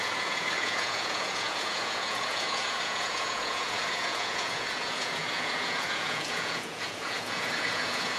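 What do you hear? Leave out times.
Model railway trains running round a layout: the steady whir of small electric loco motors and wheels rolling over the track.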